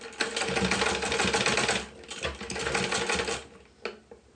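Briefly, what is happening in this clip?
Sewing machine stitching in three short runs of rapid, even needle strokes with pauses between them.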